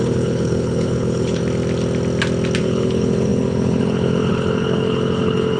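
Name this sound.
vacuum sealer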